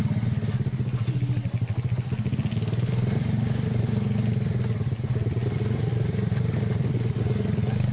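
Small motorcycle engine running steadily on a dirt trail, a dense, even pulsing hum with no change in pace.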